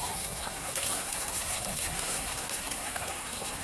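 Water trickling steadily at a fish pond, with scattered faint ticks.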